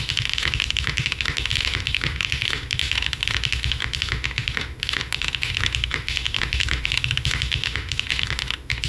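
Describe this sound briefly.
Fast continuous typing on a Monokei x TGR Tomo mechanical keyboard: lubed linear Cherry MX Black switches with Kailh stems in a top-mounted aluminium plate, with GMK keycaps.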